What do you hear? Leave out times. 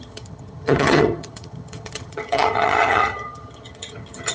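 A metal rake scraping and clinking lump charcoal across the steel floor of an Argentine grill's firebox, spreading the burning coals under the cooking grate, in a run of separate scrapes and clinks.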